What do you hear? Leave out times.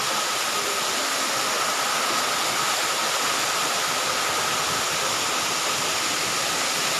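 Muddy rainwater in flood, rushing and churning in a torrent along a paved corridor floor: a loud, steady rush. A faint steady high tone runs under it.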